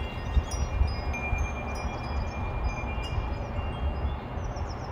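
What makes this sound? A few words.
wind chime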